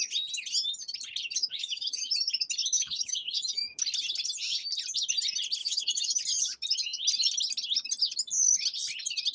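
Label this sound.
finch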